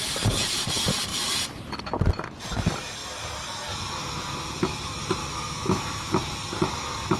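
A loud hiss that cuts off abruptly about one and a half seconds in, then a steady quieter hiss with footsteps on asphalt shingles, about two a second, in the last few seconds.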